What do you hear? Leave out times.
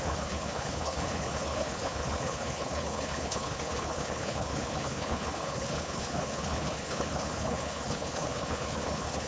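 Tracked combine harvester running while unloading wheat: its engine and grain-unloading auger make a steady mechanical noise with a constant whine as the grain pours out of the spout.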